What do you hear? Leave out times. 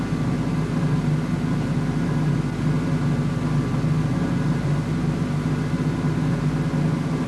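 A steady low hum made of several held tones.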